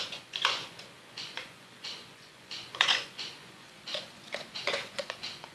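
A plastic spoon clicking and scraping against the inside of a cup while scooping chocolate, in short irregular ticks.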